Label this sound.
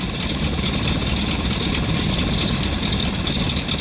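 aircraft engine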